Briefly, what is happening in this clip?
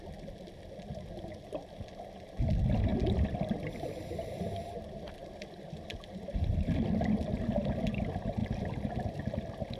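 Scuba breathing heard underwater through a camera housing.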